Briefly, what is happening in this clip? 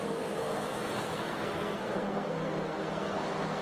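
Jet airliner engines: a steady, loud rush of engine noise.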